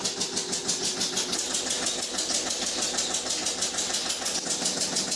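Stationary diesel engine running a flour mill (atta chakki), with a fast, even beat of several strokes a second.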